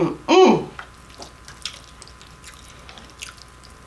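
A woman's closed-mouth "mm-mm" hum of enjoyment while eating, two short notes in the first second with the second falling in pitch, then faint soft clicks of chewing.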